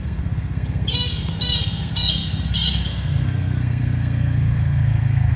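Low engine rumble of a motor vehicle, growing louder in the second half. About a second in come four short high-pitched tones in quick succession, roughly half a second apart.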